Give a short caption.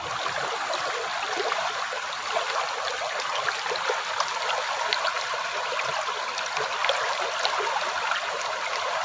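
Shallow rocky stream running over stones: a steady rush and babble of water, sprinkled with small splashes and drips.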